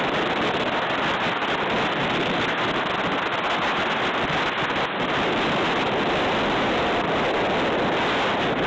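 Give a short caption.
Rebel Yell wooden roller coaster train running at speed along its wooden track, its steady rumble mixed with loud wind buffeting the microphone.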